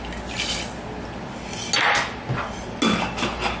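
Kitchenware clattering as salt is measured into pickling brine: a measuring spoon, a glass measuring cup and a stainless steel pot clink and knock together, with a loud clatter about two seconds in and a sharper knock about a second later.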